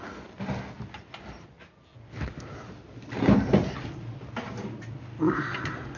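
Handling noise from a circuit board and a metal monitor chassis being turned over and moved about on a table: scattered knocks, clicks and scrapes, busiest about halfway through.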